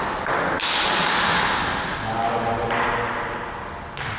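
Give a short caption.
Table tennis ball being hit in a rally: about eight sharp clicks of the celluloid ball on the rubber bats and the table, at uneven spacing, each with a short echo.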